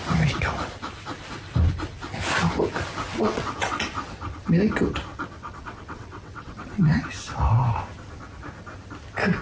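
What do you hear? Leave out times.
Dog panting in irregular bursts of quick breaths.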